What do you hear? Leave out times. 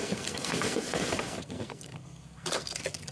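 Empty plastic soda bottles knocking and crinkling against one another and the wooden jig as they are pushed into a row: a run of irregular light clicks and rustles.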